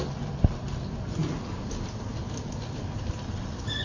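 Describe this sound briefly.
Aristo-Craft G-scale 0-4-0T steam locomotive and passenger cars running on brass track.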